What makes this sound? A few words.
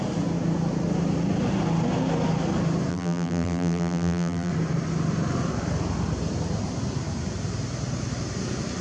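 motor vehicle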